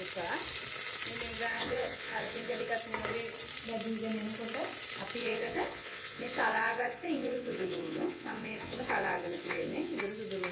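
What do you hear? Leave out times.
Curry leaves and rampe sizzling in hot oil with mustard seeds, urad dal and fenugreek in an aluminium pressure-cooker pot, stirred with a spoon that scrapes the pot: the tempering stage of a curry.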